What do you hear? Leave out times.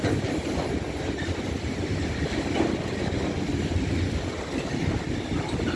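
A freight train of tank wagons hauled by an electric locomotive rolling past, its wheels running loud and steady on the rails with short high squeals here and there.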